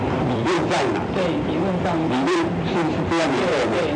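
Mandarin speech from a played-back interrogation tape: a prosecutor questioning a witness, saying "怎麼用你當然不清楚" ("of course you don't know how it's used") and "我沒有說你知道他怎麼用" ("I didn't say you knew how he used it").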